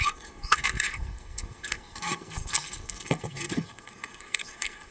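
Water splashing over an iron tawa as its scrubbed surface is rinsed, in irregular short splashes.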